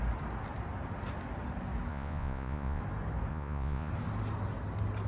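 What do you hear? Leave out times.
Road traffic noise.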